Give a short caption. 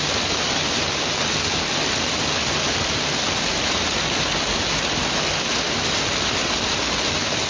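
Steady rain falling, an even, continuous hiss with no breaks or changes in loudness.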